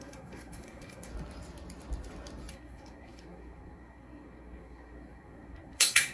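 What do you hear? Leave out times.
A puppy's claws ticking lightly on a hardwood floor as it scampers about.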